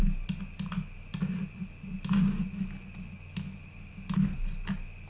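Scattered, irregular clicks of a computer mouse and keyboard, about a dozen over a few seconds, faint over a low steady hum.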